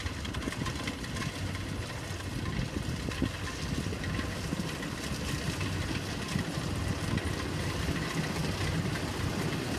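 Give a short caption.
Combine harvester's engine running steadily as the machine cuts rice, a low rumble that grows slowly louder as it comes closer.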